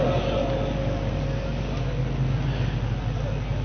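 Public address system's steady low hum and hiss, with a faint echo tail dying away over the first two seconds.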